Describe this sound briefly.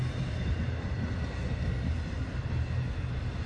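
Intermodal freight train rolling past.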